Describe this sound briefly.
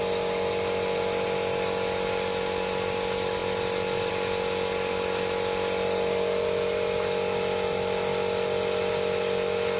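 Small handheld rotary tool whirring steadily as it grinds a resin figure.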